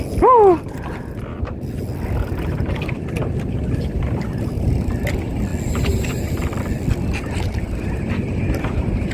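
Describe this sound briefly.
Drag of a 2000-size spinning reel on PE 0.8 line paying out steadily as a big giant trevally runs, heard as faint ticking and a thin high whine over a steady background rumble.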